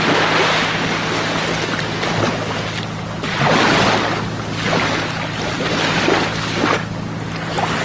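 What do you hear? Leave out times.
Small waves breaking and washing up a sandy beach.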